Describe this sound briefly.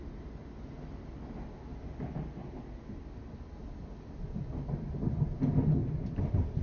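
Cabin running noise of a Siemens Desiro class 350 electric multiple unit on the move.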